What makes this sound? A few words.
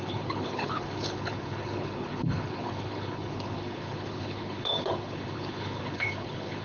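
boiling water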